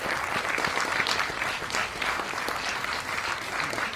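Theatre audience applauding: many hands clapping, dense and steady.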